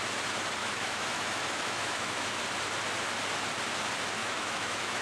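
Electric fans running, a steady rush of blowing air that does not change.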